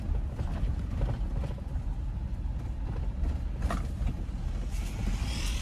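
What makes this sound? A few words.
car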